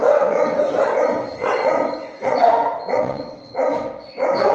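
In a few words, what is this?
dogs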